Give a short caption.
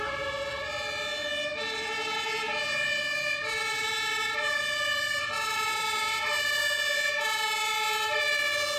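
German two-tone fire engine sirens (Martinshorn) alternating steadily between a low and a high tone, with two sirens overlapping out of step as the trucks pass.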